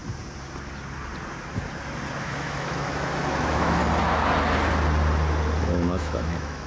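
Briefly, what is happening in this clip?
A car driving past on the road.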